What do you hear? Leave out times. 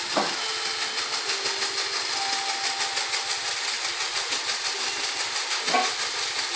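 Esky Co-Comanche coaxial electric RC helicopter in flight: its small electric motors and counter-rotating rotor blades whirring steadily at a high pitch.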